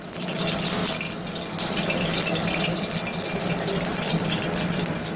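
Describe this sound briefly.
Steady hiss and low hum of a gas range burner under a steel wok of heating oil, with a few faint crackles.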